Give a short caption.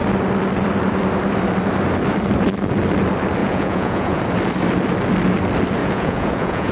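DJI F550 hexacopter's brushless motors and propellers, heard from its onboard camera as a loud steady whirr mixed with wind buffeting the microphone in flight.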